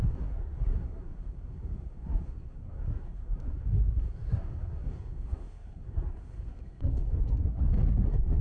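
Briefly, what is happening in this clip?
Gusting wind rumbling on the microphone, rising and falling, with scuffing footsteps and rustling through heather.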